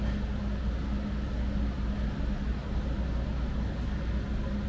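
Steady low electrical hum from powered equipment in the house, a constant drone with a steady tone, a sign the building's electricity is still on.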